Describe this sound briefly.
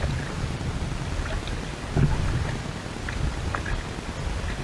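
Sevylor inflatable kayak under way on calm water: a low rumble of wind and water on the GoPro microphone, with faint scattered splashes and drips from paddling.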